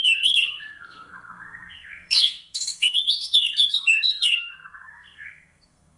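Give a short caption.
Orange-headed thrush (anis merah) singing.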